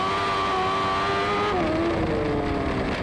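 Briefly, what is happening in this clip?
Dwarf car's motorcycle engine at racing speed, heard on board.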